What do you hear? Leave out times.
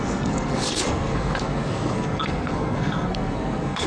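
Close-up mukbang eating sounds.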